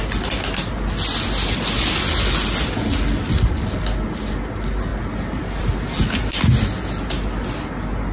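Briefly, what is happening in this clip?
Thin plastic produce bags crinkling in several bursts as groceries are picked up and handled, with a few light knocks of items being set down.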